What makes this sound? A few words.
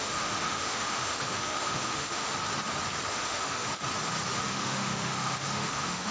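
rain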